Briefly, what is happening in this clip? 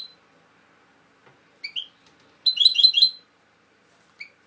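European goldfinch singing.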